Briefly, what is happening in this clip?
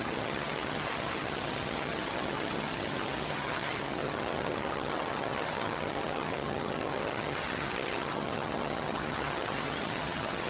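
Loud steady rush of airflow over the microphone during flight in an open motorized hang glider, blended with the drone of its engine.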